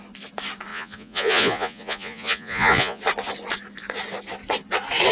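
Eating sounds of long, sauce-coated tteokbokki rice cakes: wet slurping and sucking as they are drawn into the mouth, and chewing with many small smacking clicks. There are louder slurps about one and a half seconds and three seconds in, and a hissing suck near the end.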